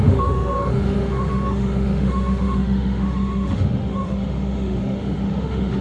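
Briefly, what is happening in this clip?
Bobcat skid-steer loader's engine running steadily at work.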